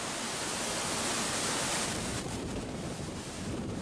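Strong wind buffeting the microphone over the rush of a storm-tossed sea with breaking whitecaps. A bright hiss fades about two seconds in, leaving a lower, buffeting rumble.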